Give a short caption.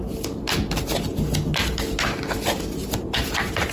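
A deck of tarot cards shuffled by hand: a long run of faint, irregular flicks and taps as the cards slide and knock against each other.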